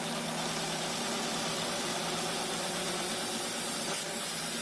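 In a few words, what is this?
power drill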